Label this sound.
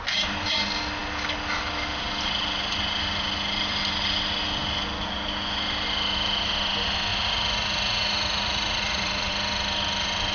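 hydraulic pump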